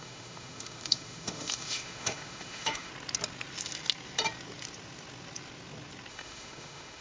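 Aloo bondas deep-frying in hot coconut oil: a faint steady sizzle. Sharp crackles and clicks are busiest in the first half, as a wire skimmer turns the fritters in the steel pan.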